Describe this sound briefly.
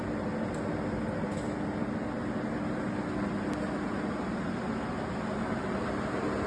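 Plastic film agglomerator running: a steady machine drone with a low, even hum.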